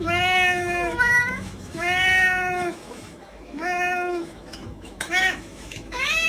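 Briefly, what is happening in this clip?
Domestic cat meowing again and again, about five drawn-out meows that rise and fall in pitch, as it begs for food at the table.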